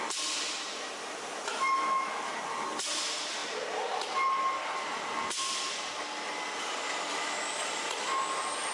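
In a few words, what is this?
punch press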